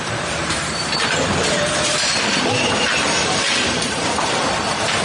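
Veneer peeling line running: log loader and rotary peeling lathe giving steady machine noise, with scattered metal clanks and knocks.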